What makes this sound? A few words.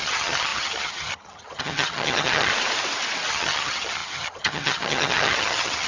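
water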